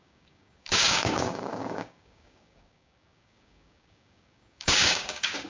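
Two shots from a Crosman 2100 Classic multi-pump pellet rifle, pumped twelve times, about four seconds apart. Each is a sharp crack followed by about a second of clattering as the plastic bottle caps and the wooden block on top of them are struck and knocked about.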